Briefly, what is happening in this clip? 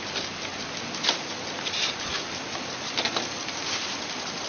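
Steady, even hiss much like rain.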